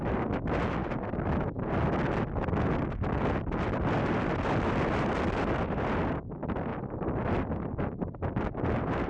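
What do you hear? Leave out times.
Wind buffeting the microphone of a camera carried on a moving bicycle.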